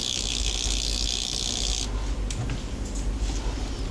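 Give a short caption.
A plastic fishing lure handled in a pot of water: a few light clicks and drips while it is adjusted.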